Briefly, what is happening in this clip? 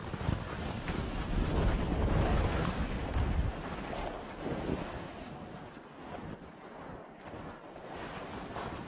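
Skis sliding and scraping through soft, chopped-up snow, with wind rushing over the microphone.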